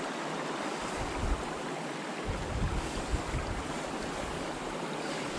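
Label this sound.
wind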